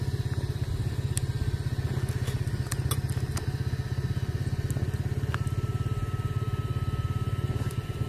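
Steady low engine rumble with a fast, even pulse, with a few light clicks over it.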